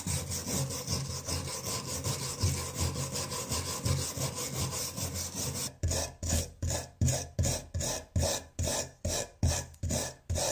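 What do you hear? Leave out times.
A hand brush scrubbing rust off an old steel scythe, with fast continuous back-and-forth strokes.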